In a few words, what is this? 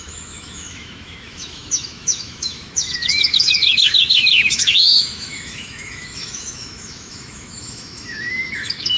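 bird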